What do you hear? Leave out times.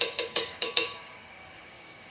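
A spoon clinking against the blender jar as mango flesh is scraped off into it. The clinks come in a quick run of about eight taps.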